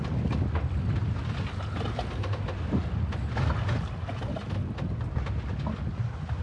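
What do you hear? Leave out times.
Wind rumbling on the microphone over the wash of water around a boat, with scattered small knocks and splashes.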